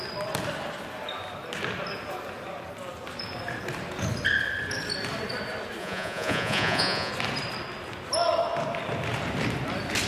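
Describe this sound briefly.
Indoor futsal play on a wooden court in a large hall: players' voices calling out, repeated ball kicks and bounces, and short high squeaks of shoes on the floor.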